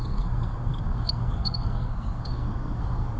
Cockroach chorus, Exxon Mobile building, Downtown Houston, Texas
Cockroaches singing like pretty birds, en masse! Recorded among them, perched in the middle of a jasmine garden - where they were hiding... Urban, insects, cars, traffic, night sounds.
Church Audio CA-14 omnis with binaural headset > Tascam DR100 MK-2